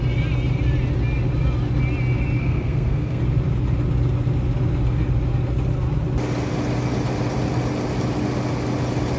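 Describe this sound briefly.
A New Holland TX34 combine harvester running steadily while cutting wheat, heard from inside the cab: engine drone and threshing machinery.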